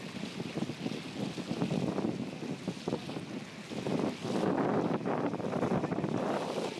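Wind buffeting the microphone over sea water rushing and splashing along a ship's hull, rising and falling in uneven surges and loudest from about four and a half seconds in.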